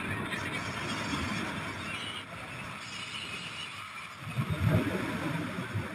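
Freefall wind rushing over a helmet camera's microphone, a steady buffeting noise with a louder low gust about five seconds in.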